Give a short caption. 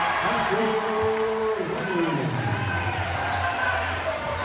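Basketball bouncing on a hardwood gym floor during a game, under steady crowd chatter and shouts that echo in a large hall.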